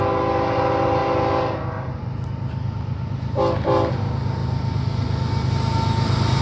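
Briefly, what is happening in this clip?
Freight train's diesel locomotive air horn sounding for a grade crossing: a long blast, a short one, another long one and a brief final toot, over the deep rumble of the diesel engines.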